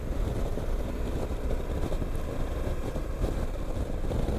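Steady wind rush and engine noise from a Suzuki V-Strom 800DE, a parallel-twin motorcycle, cruising at highway speed, picked up by the rider's own microphone. The sound is dense and heaviest in the low end, with no single event standing out.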